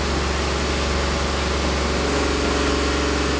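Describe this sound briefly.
Steady low rumble and hiss of outdoor ambience.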